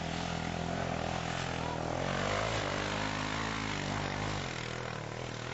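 Off-road buggy engine running close by. It revs up about one and a half seconds in, eases off again, then fades away near the end.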